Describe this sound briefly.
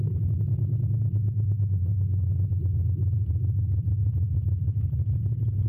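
Porsche 911 flat-six engine running with heavy wind and road noise on the car.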